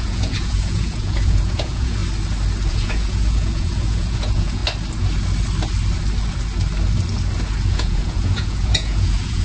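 Diced tomatoes and onions sizzling in a nonstick wok as a wooden spoon stirs them, cooking down to release their juice into a sauce. Light scraping runs under the sizzle, with a few sharp clicks of the spoon against the pan, the two loudest about five and nine seconds in.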